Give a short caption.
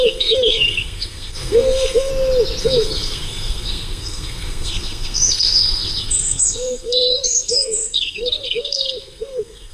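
Garden birdsong: small songbirds chirping and twittering high up, with a low hooting call of three or four soft notes repeated several times.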